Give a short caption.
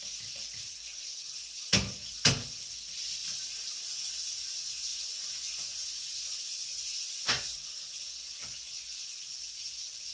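Scattered knocks of a kitchen knife on a cutting board over a steady hiss.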